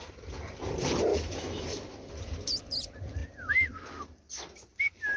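A dog in a wire-mesh kennel whining: a few short, high, wavering whines about midway and again near the end, over the scuff of footsteps on the path.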